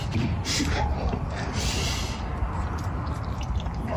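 Two people eating tacos quickly, with short hissy breaths and snorts through the nose as they chew, over a low, steady background rumble.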